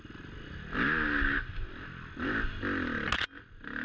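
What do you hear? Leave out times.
KTM 250F four-stroke single-cylinder dirt bike engine revving up and down as it is ridden hard over rough, rutted ground, heard close up from a camera mounted on the bike.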